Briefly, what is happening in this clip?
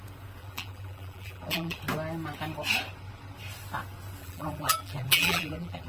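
A spatula scraping and clanking against a wok as fried rice vermicelli is stirred and scooped out, in two bouts of quick strokes.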